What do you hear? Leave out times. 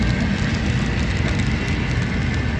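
N scale model trains running on layout track.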